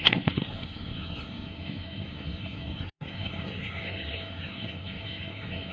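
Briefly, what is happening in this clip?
Small birds chirping over and over in the background, over a steady outdoor hiss.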